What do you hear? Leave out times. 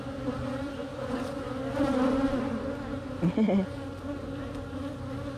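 Honey bees buzzing in a steady hum around an open hive, with a few short knocks.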